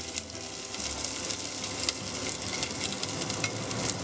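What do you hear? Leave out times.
Chopped onion and garlic sizzling in hot oil in an aluminium pressure cooker, with a metal spatula stirring and scraping the bottom of the pan now and then.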